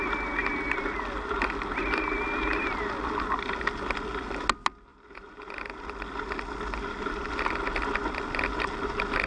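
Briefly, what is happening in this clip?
Riding noise of a bicycle on a gravel track, picked up by a camera riding with it: steady rumble of tyres on gravel and wind rushing over the microphone.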